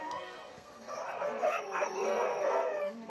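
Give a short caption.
Sled dogs whining with short rising yips.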